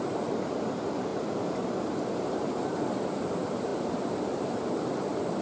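Steady rush of river water flowing fast over rocks and stones.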